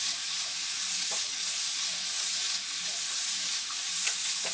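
Chilli-sauced prawns sizzling in a frying pan while being stirred, with a few light clicks of the spoon against the pan.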